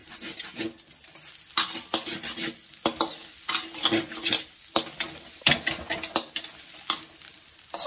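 Flat metal spatula scraping and tossing fried rice around a stainless steel wok, irregular scrapes and knocks over the sizzle of the rice frying.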